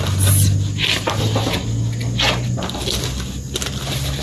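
Pages of a large picture book being turned by hand: a few short paper rustles and flaps over a faint steady low hum.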